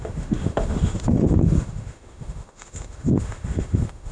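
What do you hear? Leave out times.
Footsteps through dry grass and fallen leaves, uneven.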